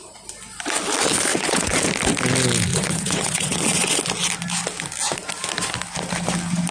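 Close rustling and crinkling handling noise with many small clicks, starting about half a second in after a quiet moment. A low steady hum comes in a little later.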